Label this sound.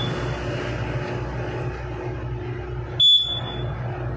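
fire alarm panel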